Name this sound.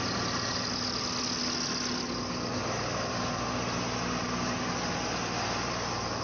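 jet aircraft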